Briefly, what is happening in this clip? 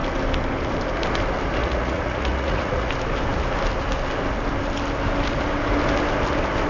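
Riding an electric bike.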